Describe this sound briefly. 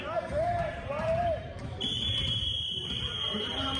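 A basketball dribbled on a hardwood gym floor, with repeated low thuds over the indistinct chatter of spectators in a large echoing gym.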